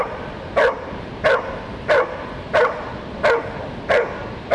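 Doberman barking at a protection helper who stands still in front of it: the hold-and-bark of IPO protection work. The barks come in a steady, even rhythm, about a bark and a half per second, each short and loud.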